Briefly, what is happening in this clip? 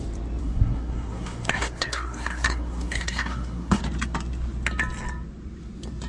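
Metal cookware clattering: a wok and a portable gas stove being handled, in a run of sharp knocks and clinks, several of them ringing briefly.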